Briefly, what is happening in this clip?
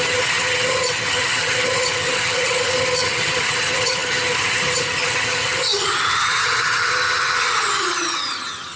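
Dremel rotary tool on a Norwood Standard Sharpener running with a steady high whine as its grinding stone sharpens the backs and gullets of a sawmill bandsaw blade's teeth.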